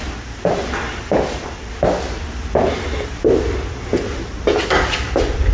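Footsteps on a hard plank floor in an empty room, a steady walk of about one and a half steps a second that quickens into a few closer steps near the end.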